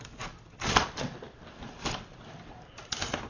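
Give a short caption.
Split fiberglass tent spar being pulled and worked out through a metal shelter hub by hand.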